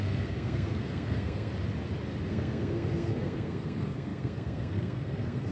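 Steady low rumble of distant city traffic, even and unbroken, with no distinct nearby events.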